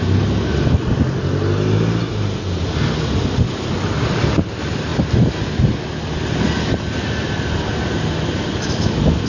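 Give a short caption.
Motorcycle running on the road, heard from the rider's seat.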